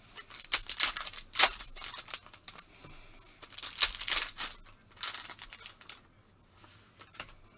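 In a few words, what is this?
card pack wrapper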